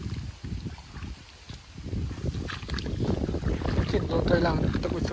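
Feet sloshing and splashing through shallow muddy paddy water in uneven steps, with wind buffeting the microphone; the wading grows louder about one and a half seconds in.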